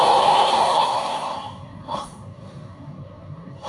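Forceful, hissing exhalation through the mouth lasting about a second and a half, the controlled breathing of the karate kata Sanchin. It is followed by two short, sharp breath sounds, about two seconds apart.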